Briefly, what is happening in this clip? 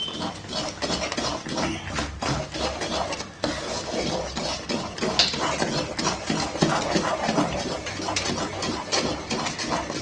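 Wooden spatula stirring and scraping thick, frothing Mysore pak mixture of gram flour, sugar syrup and hot oil around an iron kadai, in a quick, busy, scratchy rhythm.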